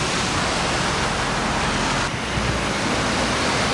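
Steady, even rushing noise of outdoor ambience with no distinct events, shifting slightly about two seconds in at a change of shot.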